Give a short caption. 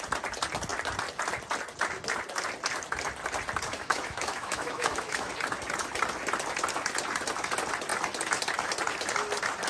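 A crowd of people applauding, many hands clapping steadily, with voices mixed in.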